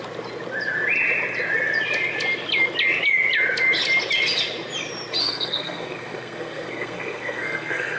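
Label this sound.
bird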